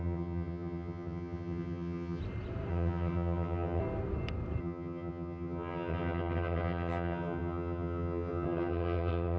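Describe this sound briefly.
Diesel freight locomotive's air horn sounding a series of blasts, a chord of several tones, as the train approaches.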